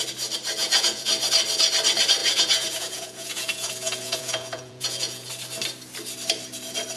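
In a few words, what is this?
wire brush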